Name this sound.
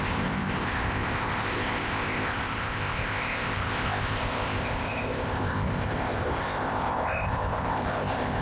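traffic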